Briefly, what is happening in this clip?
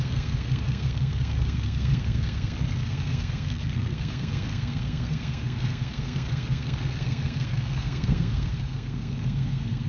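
Inside a moving car's cabin: a steady low engine-and-road drone with tyre hiss from the rain-soaked road.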